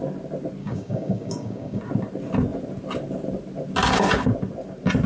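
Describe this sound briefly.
A cleaver chopping through an onion onto a wooden cutting board.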